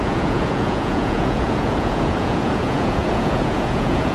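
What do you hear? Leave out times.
Fast stream water rushing over and past a check dam, a loud steady rush: the stream is running high.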